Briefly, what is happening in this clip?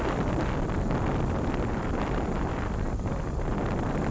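Wind rushing over the microphone of a camera carried on a moving autocycle, mixed with the running of small autocycle and moped engines. The noise is loud and steady, with no single event standing out.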